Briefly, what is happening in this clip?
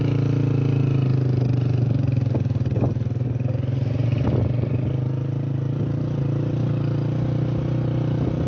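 Motorcycle engine running steadily under way, with a few short knocks early on from the rough ride.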